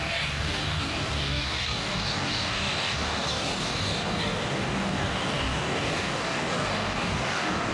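Twin-engine widebody jet airliner landing: a steady jet-engine roar with a faint high whine that slowly falls in pitch.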